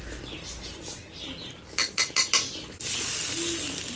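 Four quick clinks of a metal fork against a ceramic bowl, about two seconds in. About a second later a steady sizzle starts as the egg-soaked bread slice goes into the hot oiled frying pan.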